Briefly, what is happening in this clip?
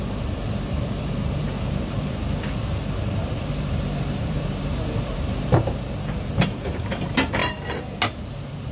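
Restaurant kitchen at work: a steady hum and hiss of running equipment.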